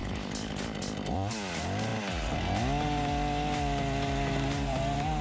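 Two-stroke petrol chainsaw running. Its engine pitch dips and rises about one and a half seconds in, then climbs and holds at a steady high speed from about halfway as its blunt, damaged chain is put to a hardwood beam.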